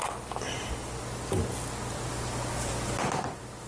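A few sharp knocks as a metal grater is handled and set down on a table, over a steady low hum.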